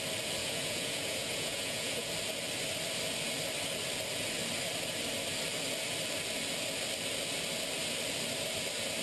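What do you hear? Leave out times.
Aero L-39 Albatros jet trainer in flight, heard from inside the cockpit: a loud, steady rush of turbofan engine noise and airflow over the canopy, with a steady hum underneath.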